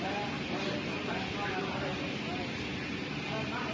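Steady machinery drone of a steam-operated mawa (khoa) kettle at work, its motor-driven scraper arms stirring and scraping the reducing milk around the steam-heated pan.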